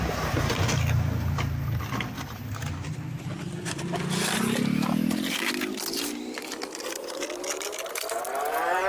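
Cardboard box and plastic packaging handled and opened, with a few sharp clicks and light rustling. Behind them an engine hums low, then rises steadily in pitch through the second half.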